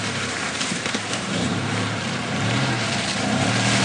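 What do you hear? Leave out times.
Chevrolet Blazer engine revving up and down under load as it crawls through deep mud, its pitch repeatedly rising and falling.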